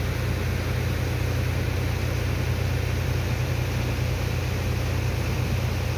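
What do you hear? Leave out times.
Heavy engine of the sand-unloading dredge pump running steadily with a low drone, over a constant hiss of the water jet from a high-pressure hose.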